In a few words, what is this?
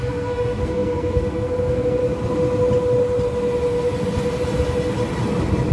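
train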